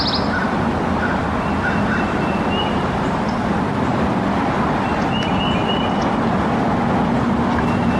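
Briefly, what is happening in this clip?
Small birds chirping: short, thin, high chirps come in scattered groups.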